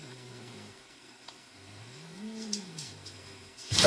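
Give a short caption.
A cat giving two long, low yowls, each rising in pitch, holding.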